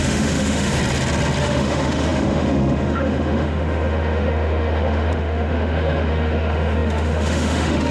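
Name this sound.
stump grinder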